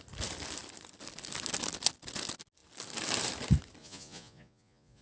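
Clear plastic polybag crinkling and rustling as it is opened by hand and a folded T-shirt is pulled out, with a soft thump about three and a half seconds in; the rustling stops about four seconds in.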